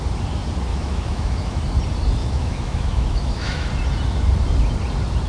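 Wind rumbling on a camcorder microphone, an uneven low buffeting, over faint open-air ambience.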